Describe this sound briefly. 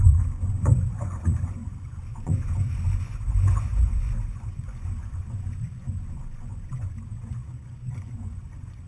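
Outrigger canoe being paddled: water washes along the hull under a gusty low wind rumble on the hull-mounted camera's microphone.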